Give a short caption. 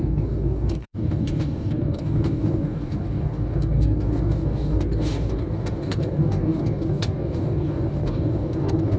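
Steady road and engine rumble inside a moving car's cabin.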